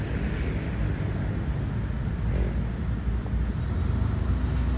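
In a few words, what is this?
excavator engine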